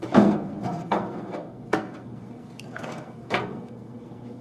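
GFK-160 blower's metal housing scraping and knocking on the sheet-metal floor of a fireplace insert as it is slid into place. The loudest scrape comes about half a second in, followed by a few sharp knocks.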